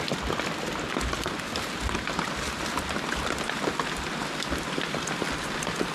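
Steady rain falling on leaves and ground: an even hiss with many scattered sharp drop ticks at irregular intervals.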